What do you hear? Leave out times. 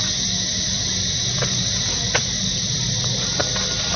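A steady, high insect chorus, like crickets or cicadas, in the forest canopy.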